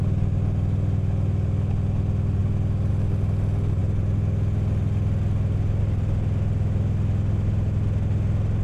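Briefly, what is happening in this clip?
Harley-Davidson V-twin motorcycle engine running at a steady cruise, its low note holding even with no revving or gear changes.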